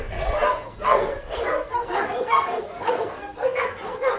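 Several dogs barking and yipping at varying pitches in quick succession, several calls a second, while they chase each other in play.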